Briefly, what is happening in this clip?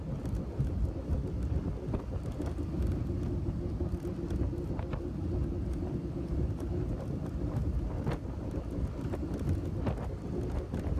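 Mercury Racing 400R outboard running near wide-open throttle at about 7,000 rpm, the boat at about 74 mph, under heavy wind on the microphone and rushing water. A steady drone from the motor sits beneath the wind.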